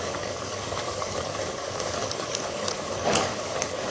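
Thick prawn masala simmering in a clay pot: a steady low bubbling with a few faint pops, the clearest a little after three seconds in.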